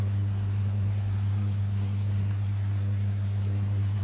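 Steady low electrical hum at a single pitch, with a fainter tone an octave above it.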